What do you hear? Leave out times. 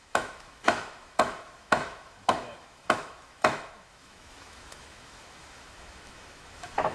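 A tool striking timber.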